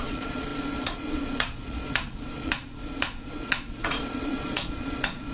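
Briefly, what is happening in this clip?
Hand hammer striking a hot, tapered steel bar on the anvil face to flatten it.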